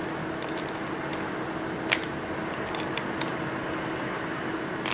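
Small clicks and ticks of a slim metal hand tool working on a small plastic part, with a sharper click about two seconds in and a short scrape near the end, over a steady low hum.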